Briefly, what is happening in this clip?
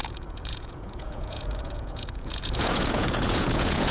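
Car road and engine noise heard through a dashcam, with scattered clicks.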